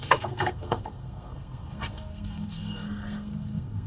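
A deck of tarot cards being handled and shuffled by hand: a few light card clicks in the first second, then quiet soft rustling.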